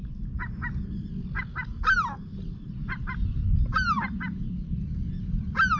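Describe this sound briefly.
Gull chick calling.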